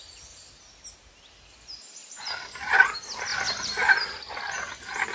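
A metal spoon stirring milk into whisked sour curd in a metal pan, starting a little over two seconds in as a run of rhythmic swishing, scraping strokes: mixing the curd starter through the milk for misti doi. Birds chirp throughout.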